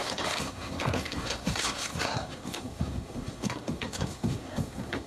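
Sheets of paper being handled and turned over, a string of soft, irregular rustles and crackles with the sharpest crackle a little under two seconds in.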